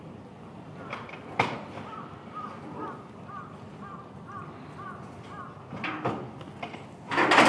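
Animal calls: short high calls repeating about twice a second, a sharp click about one and a half seconds in, and a loud, harsh call near the end, which is the loudest sound.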